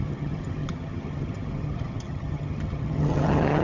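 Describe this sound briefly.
Thunderstorm: steady rain with deep rolling thunder.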